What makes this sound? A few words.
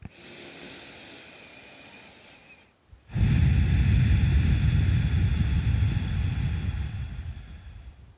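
breathing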